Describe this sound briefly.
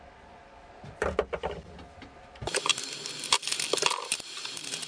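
Angle grinder grinding a steel axe head in three passes.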